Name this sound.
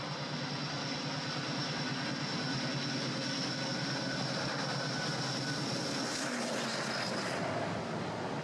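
diesel locomotive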